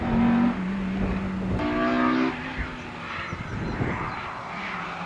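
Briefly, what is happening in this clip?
Honda Integra Type R's 1.8-litre four-cylinder VTEC engine driven hard, heard from the trackside over several separate passes. The engine note climbs and drops as the car accelerates and changes gear, swelling as the car comes near and fading as it goes away.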